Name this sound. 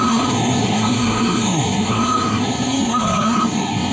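road roller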